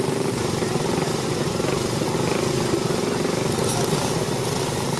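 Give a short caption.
Several racing go-kart engines idling together in a steady, unbroken drone while the karts sit bunched on the grid.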